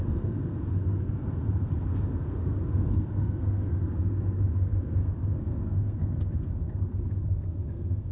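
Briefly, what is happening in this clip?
Road and engine noise inside a moving car's cabin.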